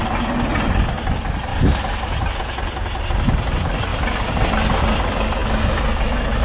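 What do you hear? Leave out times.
A car on the move, heard from inside the cabin: steady road and engine noise, with a couple of light knocks.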